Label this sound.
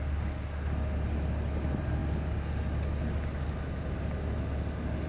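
airliner cabin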